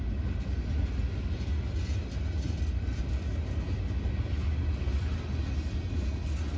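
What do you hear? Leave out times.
Freight cars rolling past over steady low rumble, their wheels knocking now and then over rail joints.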